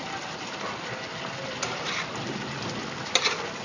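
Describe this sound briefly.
Beef, onion and egg sizzling quietly in a frying pan on a portable gas burner as they stir-fry.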